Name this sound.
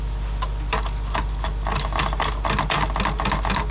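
CD player mechanism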